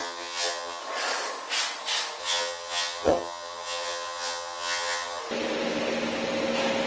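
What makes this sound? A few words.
knocking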